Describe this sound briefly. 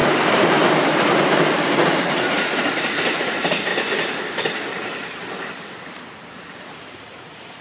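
JR Central 211-series electric train running across a steel girder railway bridge, with a low steady drone and wheels clacking over the rails.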